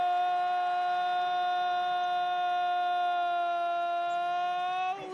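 A man's voice holding one long, steady shouted note: the commentator's drawn-out goal cry "Gooool", breaking off just before the end.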